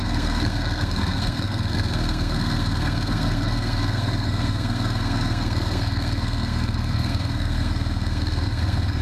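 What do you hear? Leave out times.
Aeronca floatplane's piston engine and propeller running steadily in flight, an unbroken drone.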